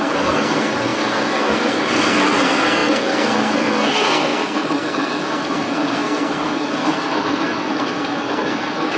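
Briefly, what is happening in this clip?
Floor-standing drill press running steadily, its bit boring into a block of wood; the cutting noise swells a few times as the bit is fed down.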